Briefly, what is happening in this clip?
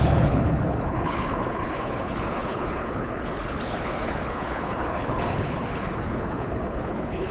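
Ice hockey play in a large arena: skates scraping the ice and sticks and puck clacking over a steady rumbling hum.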